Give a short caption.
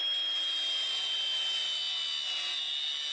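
Angle grinder running at speed with a steady high whine.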